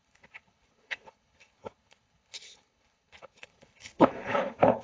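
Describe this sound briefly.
A round wooden disc being handled and test-fitted into a carved wooden eye socket: scattered light taps and knocks of wood on wood.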